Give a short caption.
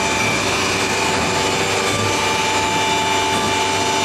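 HG-1325AH3 CNC router's spindles and drilling head running while drilling a panel: a steady machine noise with a high whine.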